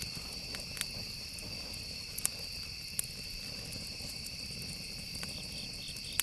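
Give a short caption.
Crickets trilling steadily at night over a log campfire that crackles, with sharp pops scattered throughout.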